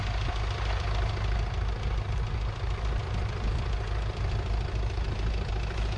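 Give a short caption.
McCormick International B414's 2.5-litre four-cylinder diesel engine running steadily under load as it pulls a two-furrow mounted plough through the soil.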